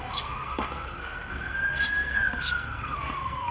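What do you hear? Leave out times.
An emergency-vehicle siren wailing.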